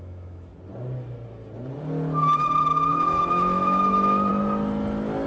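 Honda Civic FD6's i-VTEC four-cylinder engine held at raised revs, then a hard clutch-drop launch about two seconds in: the tyres squeal through the wheelspin while the engine pulls up through first gear at full throttle, heard from inside the cabin. The engine note climbs steadily, then drops sharply at the very end as the revs fall.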